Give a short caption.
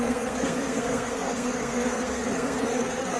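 A mass of wild honeybees buzzing around an exposed comb.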